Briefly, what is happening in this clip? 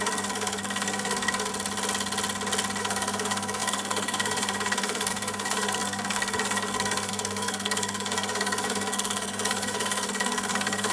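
A steady motor-like hum over a hiss, holding one constant pitch throughout without any change or break.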